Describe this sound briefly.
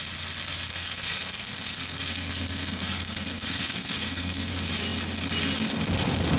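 Stick-welding arc burning steadily on a 7018 electrode run uphill: a continuous crackling sizzle.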